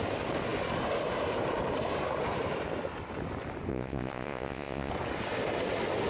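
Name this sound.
waves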